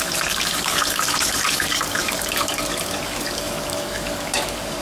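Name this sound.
pouring liquid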